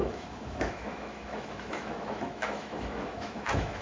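Handling noise: about four sharp knocks and taps, the loudest near the end, over faint room hum, as a book is handled and opened.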